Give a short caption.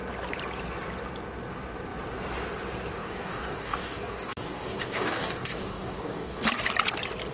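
Hands splashing and sloshing in shallow muddy water, with a few sharper splashes now and then over a steady outdoor background.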